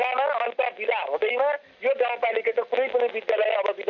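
Speech only: a person talking in Nepali in a recorded radio programme, with brief pauses.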